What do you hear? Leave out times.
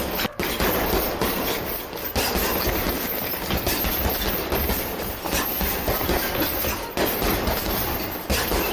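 A rapid, unbroken flurry of gloved punches hitting a TKO heavy bag at full intensity, the impacts running together into a dense rattling clatter.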